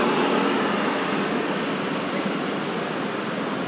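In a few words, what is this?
ambient noise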